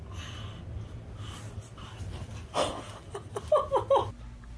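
Repeated breathy, wheezy huffs, then, about three and a half seconds in, a baby's three short, high-pitched squeals of laughter.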